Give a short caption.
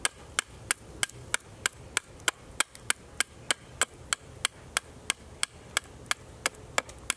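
A heavy chopper knife chopping into the handle of a wooden bow stave, roughing out the handle.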